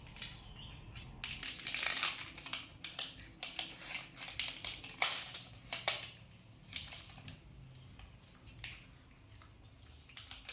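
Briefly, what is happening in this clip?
Sticker sheets and their clear plastic wrapper crinkling and rustling as they are handled and peeled, in irregular crackles with a few louder clusters.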